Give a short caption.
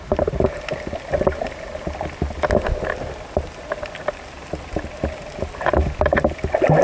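Water sloshing and bubbling against a camera's waterproof housing held just under the sea surface, heard muffled, with many small clicks and knocks throughout.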